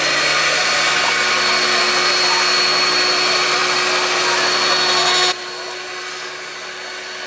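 A motor runs with a steady high whine and a rushing noise, over potatoes frying in a commercial deep fryer. About five and a half seconds in, the sound drops to a quieter level and carries on.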